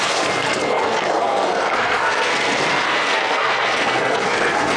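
Roller coaster ride heard from a rider's seat: a loud, steady rush of wind and track noise as the train runs at speed.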